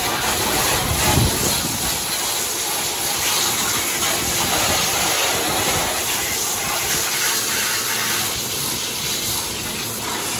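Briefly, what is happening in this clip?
High-pressure water jet from a pressure washer spraying onto a car, a continuous hiss and splatter whose strength shifts as the jet moves over the surfaces, with a steady low hum underneath.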